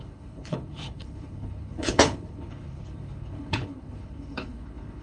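Rusty metal parts of a vintage Black and Decker reciprocating saw clicking and knocking against the metal housing and bench as the plunger mechanism is worked loose by hand. About five separate knocks, the loudest a close double knock about two seconds in.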